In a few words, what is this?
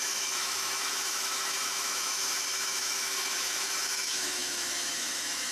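vacuum cleaner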